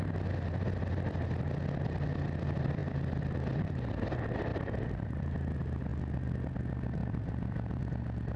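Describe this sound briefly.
Motorcycle engine running while riding, heard from on the bike with wind and road noise.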